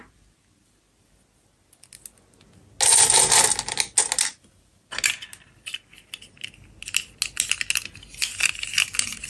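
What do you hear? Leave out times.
Small plastic dolls and clip-on dresses being handled over a metal muffin tin filled with plastic beads: scattered light clicks and rattles.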